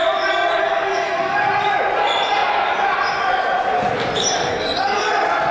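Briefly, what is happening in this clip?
A basketball bouncing on a hardwood gym floor during play, under a steady mix of players' and onlookers' voices echoing in the hall.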